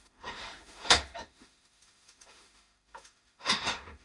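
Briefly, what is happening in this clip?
Metal tools and drill bits being handled on a workbench as the drill's bit is swapped: a handful of sharp clicks and clunks with softer rustling between them.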